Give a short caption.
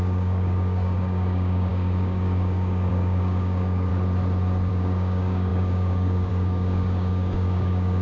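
Small outboard motor pushing an 8-foot jon boat at a steady cruising speed: a constant low drone that holds one pitch.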